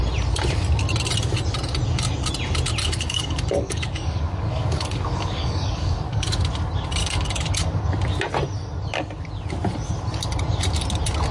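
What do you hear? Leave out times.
Scattered sharp clicks and knocks of hands and a hand tool working at rubber heater hoses and their fittings, over a steady low rumble.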